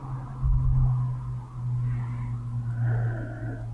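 A man's low, drawn-out hum in the throat, held for several seconds with breath noise around it.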